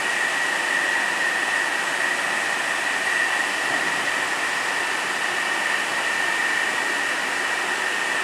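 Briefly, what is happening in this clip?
Steady hiss with a constant high-pitched whine, unchanging throughout.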